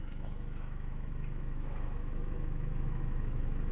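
Car engine idling, a steady low rumble that grows slightly louder toward the end.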